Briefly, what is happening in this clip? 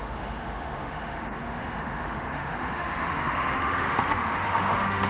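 Steady rumble of road traffic and a rail yard from an overpass.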